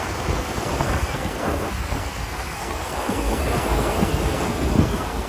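Wind buffeting the microphone in uneven low rumbles over a steady wash of ocean surf.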